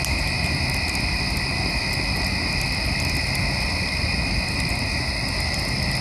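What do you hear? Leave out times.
Wood fire crackling.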